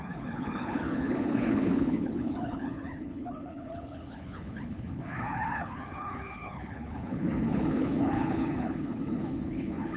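Steel roller coaster train running along its track, the rumble swelling twice, with people's voices and shouts over it.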